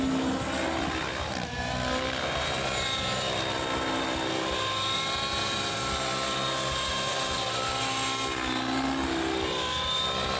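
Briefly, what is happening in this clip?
YS 91 SRS nitro engine and main rotor of an Align T-Rex 700N radio-controlled helicopter flying 3D aerobatics. The engine note rises and falls over and over as the pitch loads it through manoeuvres and passes. The engine is loaded by wide-chord 64 mm blades at 13 degrees of pitch, set up to try to bog it.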